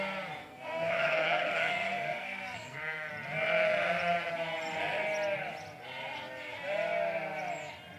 The post-shearing racket, Greystoke, Cumbria, UK - Sheep all baaing after being sheared
The sheep were all baaing like mad because they had just been shorn. The clipping was all happening in a barn where we couldn't see, but the freshly shorn sheep were all in a tizzy in the main yard, bleating and looking for their friends in the chaos. Shearing the sheep involves gathering them all up then shearing them one by one, then they have to go and find their buddies afterwards, which is made harder because everyone looks different after their haircut. So they are all going crazy in this recording and the noise of the sheep is setting the sparrows off. A noisy day on the farm. It was also a bit windy so I propped the EDIROL R-09 between some rocks in a dry stone wall. The recording has a bit of a strange acoustic because of this, but without the shelter, it would have been pretty difficult to record the amazing sounds.